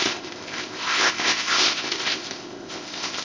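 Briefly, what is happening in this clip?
Bubble wrap crinkling and rustling in irregular bursts as a wrapped baseball bat is lifted out of a packed cardboard box and unwrapped.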